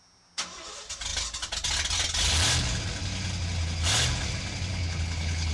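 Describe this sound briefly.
1986 Ford F250 started up through a new Cherry Bomb glass pack muffler.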